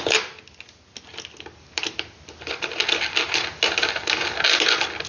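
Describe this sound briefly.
Handling of a shop-made plywood router-table fence: scattered clicks and knocks from its knobs, bolts and metal washers, and stretches of wood scraping as the fence is slid back and forth along the tabletop.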